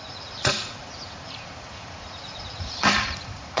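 Throwing knives striking a plywood target board: one sharp wooden thwack about half a second in and another about three seconds in, followed by a few lighter clicks.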